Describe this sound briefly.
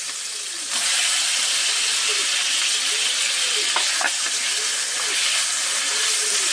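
Chopped garlic frying in hot oil in a pan.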